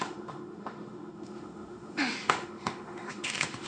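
A metal spoon scooping flour from a glass bowl, with a few light clicks and taps of the spoon against the bowl and the flour sieve.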